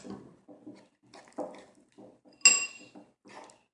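Metal spoon stirring and scraping in a bowl of clear-glue slime with saline solution: irregular scrapes and taps, a knock at the start, and one loud ringing clink of the spoon against the bowl about two and a half seconds in.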